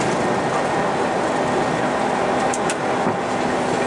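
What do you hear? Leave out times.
Loud, steady cockpit noise of an Airbus A321 at takeoff thrust.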